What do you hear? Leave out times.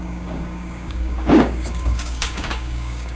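A steady low hum in the room.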